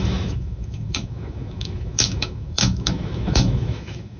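Sharp, irregular clicks and light taps, about five in all, as furnace wires and their insulated spade connectors are handled. The loudest, about three and a half seconds in, has a dull knock to it.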